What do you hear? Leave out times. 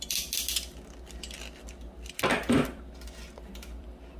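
Sharp knocks of hand tools and tackle being handled on a wooden table.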